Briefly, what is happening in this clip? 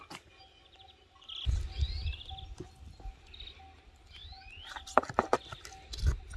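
Small birds chirping in short rising and falling notes.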